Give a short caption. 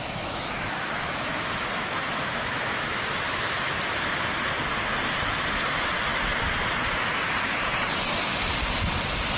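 Small hill stream swollen by rain, cascading down a waterfall: a steady rush of white water.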